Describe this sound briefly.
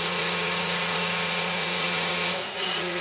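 A 5/8-inch two-flute end mill on a CNC-converted IH RF-45 mill cuts a metal plate at about 6,000 rpm and roughly 90 inches per minute, making a steady whining tone.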